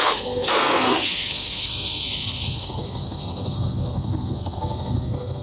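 Compressed air hissing out of a marine main engine exhaust valve's air chamber as the air connection is released, letting the valve spindle drop. The hiss starts abruptly, breaks for a moment, then runs on loud and steady.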